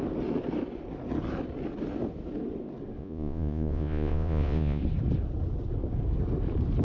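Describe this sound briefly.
Snowboard scraping and sliding down snow.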